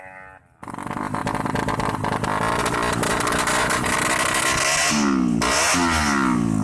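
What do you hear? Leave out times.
Drag bike with a ported Suzuki Satria FU engine accelerating hard from a standing start, its pitch climbing and dropping back with each upshift as it fades into the distance. After a sudden cut, a motorcycle engine runs loud and close.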